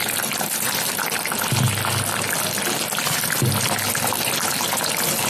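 Thick drumstick curry gravy bubbling at a simmer in a kadhai, with a fine crackle, while a spatula stirs it. Two soft low knocks come about two seconds and three and a half seconds in.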